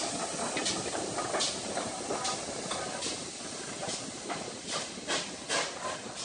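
Ex-GWR 5700 class pannier tank steam locomotive moving slowly light engine, with steam hissing and a run of sharp clicks every half second to a second as it rolls over rail joints and points. The sound fades as the locomotive draws away.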